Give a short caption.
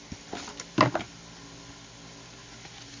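Cardboard product box being handled and opened by hand: irregular taps, knocks and scrapes of the flaps and carton.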